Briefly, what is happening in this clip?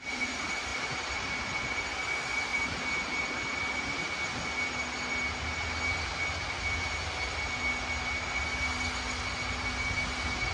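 Electric air blower running steadily with a high whine, used to clear dust off a sanded floor ahead of the final epoxy coat.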